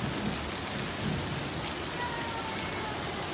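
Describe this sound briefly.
Heavy rain pouring down and floodwater running, heard as a steady hiss of water.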